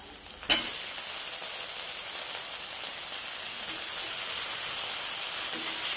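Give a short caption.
Chopped tomatoes sizzling in hot sesame oil with garlic and shallots.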